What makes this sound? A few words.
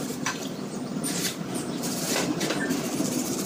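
sandpaper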